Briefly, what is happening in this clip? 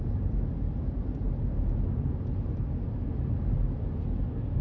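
Steady low rumble of a moving car heard from inside the cabin: tyre and engine noise on a wet highway.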